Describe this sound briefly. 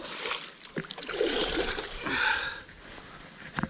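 An editor's censor bleep.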